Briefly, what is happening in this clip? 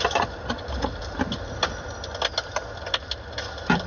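Irregular small clicks and knocks as a power strip and an electric cooking pot with a glass lid are handled, over a steady low hum.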